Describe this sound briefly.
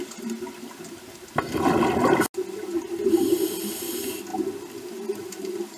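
Scuba diver breathing through a regulator underwater.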